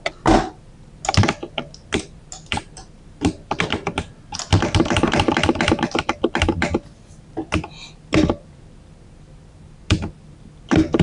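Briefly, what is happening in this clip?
Typing on a compact 60% mechanical keyboard, its keystrokes giving a smooth "thock" and coming in uneven runs.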